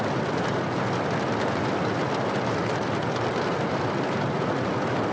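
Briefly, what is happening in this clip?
Recorded rain ambience: a faint, steady hiss of falling rain.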